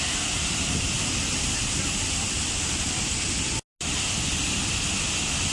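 Large waterfall with a heavy volume of water plunging down a rock face, a steady, dense rush of falling water. The sound cuts out completely for a split second about four seconds in, then resumes unchanged.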